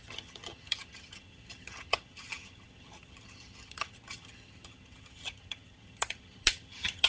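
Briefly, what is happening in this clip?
Fingers handling a small SSD and picking tape off it: scattered small clicks, ticks and scratchy rustles.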